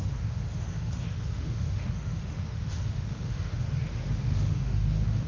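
Steady low rumbling outdoor background noise, with a few faint, short high chirps that sweep downward.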